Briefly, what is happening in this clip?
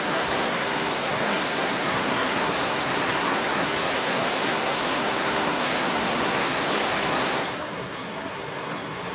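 Steady rush of a fast mountain creek, Bright Angel Creek, flowing over rocks.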